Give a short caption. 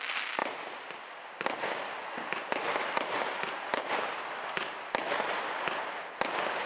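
Monkey Madness 216-shot compound firework cake firing.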